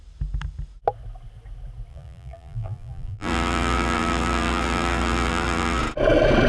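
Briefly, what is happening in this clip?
Heard underwater: quiet water with a few knocks.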